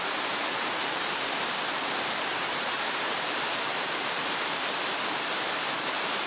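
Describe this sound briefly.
Heavy rain falling on the roofs and splashing onto the flooded pavement: a loud, steady hiss that doesn't change.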